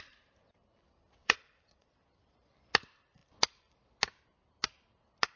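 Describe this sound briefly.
Hatchet chopping wood.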